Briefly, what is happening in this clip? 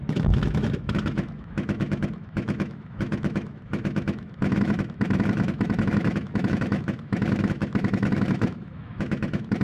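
Tank machine guns firing in long, rapid strings of shots, with brief pauses between bursts.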